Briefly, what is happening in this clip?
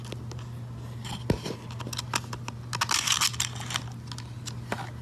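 Hard plastic prop parts being handled and fitted together.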